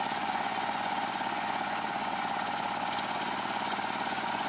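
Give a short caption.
Chinese D30 diesel engine of a water-channel digging machine running steadily under load while it cuts a channel through a wet rice field.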